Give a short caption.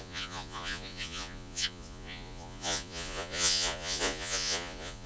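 A person chewing a mouthful of cold shredded-vegetable and chicken salad close to the microphone: many small wet crunches and mouth clicks.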